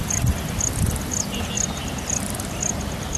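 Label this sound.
insect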